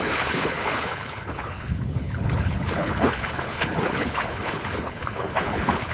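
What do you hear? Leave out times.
A horse wading through belly-deep water, its legs splashing and churning the water in an uneven run of splashes, with wind on the microphone.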